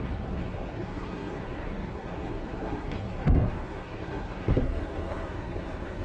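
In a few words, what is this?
car door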